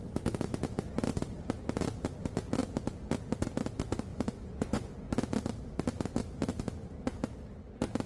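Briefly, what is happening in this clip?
Kerala temple-festival fireworks (vedikkettu).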